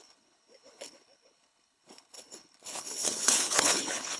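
Dead leaf litter rustling and crackling close to the microphone, starting about two and a half seconds in as the forest floor is handled, over a faint steady high insect whine.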